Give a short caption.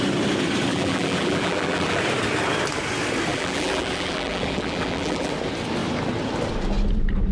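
A four-wheel drive coming along a rocky dirt track.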